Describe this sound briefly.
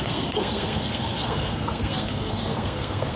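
Birds chirping, many short rapid calls overlapping in a continuous high-pitched chatter.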